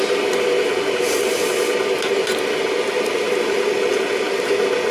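Steady hum of a switched-on Anycubic Photon resin 3D printer, with a few faint ticks as resin is stirred in its vat.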